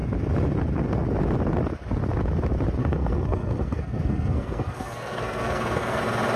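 A 1971 Westinghouse air conditioner running: its condenser fan and compressor make a loud, steady rushing drone. The drone briefly dips a little before the halfway point. About four and a half seconds in, the deep rumble thins out and a higher, hissier rush of air takes over.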